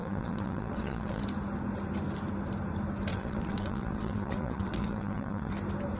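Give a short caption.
Craft knife blade scraping and slicing into a dry bar of soap: a continuous crisp crackle of many small cuts as thin flakes and shavings come away.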